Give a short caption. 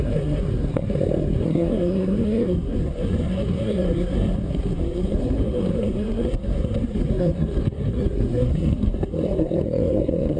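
BMW 650GS motorcycle engine under way on a winding road, its pitch rising and falling again and again as the bike accelerates out of bends and eases off into them. Steady wind rush on the bike-mounted camera runs under it.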